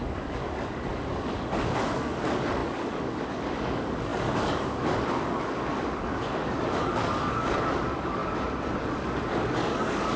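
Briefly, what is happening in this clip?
R68 subway train running on the rails, its wheels clicking rapidly over rail joints.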